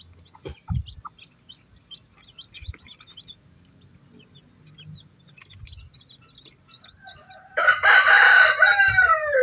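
A rooster crows once, loudly, about two seconds long, near the end, its pitch falling at the close of the crow. Before it, newly hatched chicks peep faintly and high.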